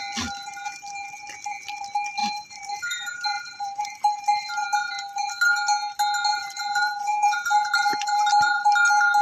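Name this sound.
goat bells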